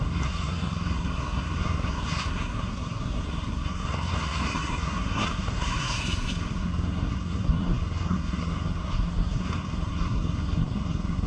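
Fishing boat's motor running with a steady low drone, with a few short faint splashes or knocks in the first half.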